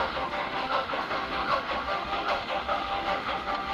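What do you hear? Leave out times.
Tinplate model trains running on the layout's track: a steady rumble of wheels and motors with fine rapid clicking, over a steady low hum.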